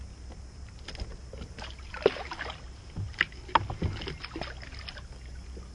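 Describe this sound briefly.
Water splashing and light knocks against a fishing kayak as a northern snakehead is lowered over the side and released.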